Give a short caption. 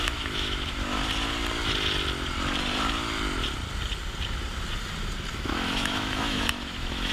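Motorcycle engine on the move, its pitch climbing and dropping over and over as the throttle is opened and eased off, over a constant low rumble.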